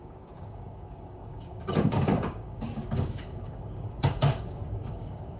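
Kitchen refrigerator door opened and shut: a rustling clatter about two seconds in, then two sharp knocks a little past four seconds as the door closes.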